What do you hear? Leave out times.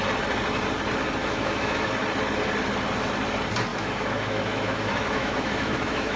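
Small 6.5 hp Harbor Freight gasoline engine running steadily, driving the pitman arm log splitter, with a few sharp knocks as pieces of firewood are split.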